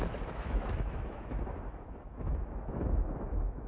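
A loud, deep rumbling noise with no clear pitch, rolling unevenly and growing duller as it fades near the end.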